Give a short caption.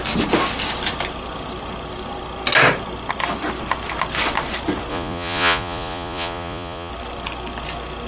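Scattered small clicks and crinkles of a plastic pizza-sauce pouch being cut open with a knife and squeezed out onto the dough.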